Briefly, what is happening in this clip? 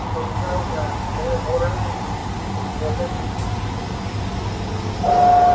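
An AnsaldoBreda P2550 light rail car running, heard from the cab as a steady low rumble.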